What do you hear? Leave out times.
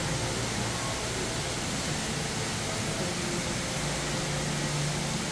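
Indoor store ambience: a steady rushing noise with faint distant voices underneath.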